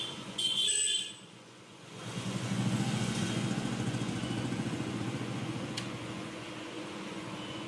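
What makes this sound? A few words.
traffic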